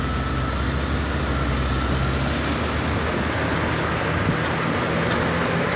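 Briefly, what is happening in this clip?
Komatsu D61 crawler bulldozer's heavy diesel engine running hard under load as the machine works to free itself from deep bog mud. The engine note rises and falls, with a faint whine above it.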